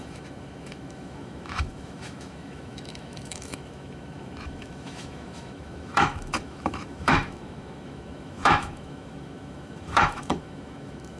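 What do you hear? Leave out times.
Kitchen knife cutting avocado into chunks on a wooden cutting board.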